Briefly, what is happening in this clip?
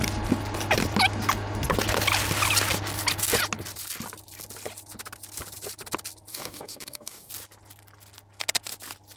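Polystyrene packing peanuts rustling and squeaking, with plastic bubble wrap crinkling, as hands dig through a packed box and lift out the wrapped item.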